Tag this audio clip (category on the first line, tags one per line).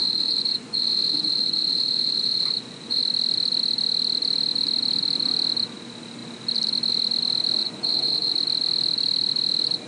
Soundscapes > Nature
Field-recording
Insects
Drowsy
Night